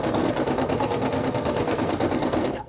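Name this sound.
embroidery machine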